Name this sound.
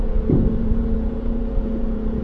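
engine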